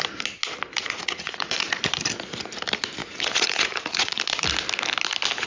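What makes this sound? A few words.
plastic bag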